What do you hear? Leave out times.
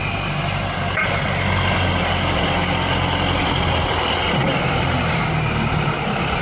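Kubota M6040 tractor's four-cylinder diesel engine running steadily as it pushes loose soil with its front dozer blade.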